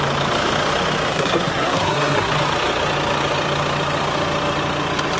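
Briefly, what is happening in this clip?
Forklift engine running, a loud, continuous mechanical noise with a low hum that comes and goes.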